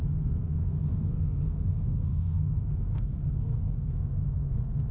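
Steady low rumble of a car driving, the road and engine noise heard from inside the cabin.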